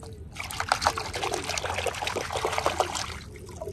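Water splashing and sloshing in a plastic bucket as a hand swishes a plastic toy rifle back and forth under the water to wash off mud, with a short lull about half a second in and another near the end.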